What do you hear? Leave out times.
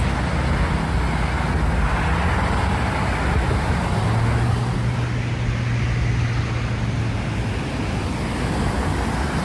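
Road traffic: several cars pass one after another on a nearby two-lane road, their tyre noise swelling and fading, with a low engine hum as each goes by.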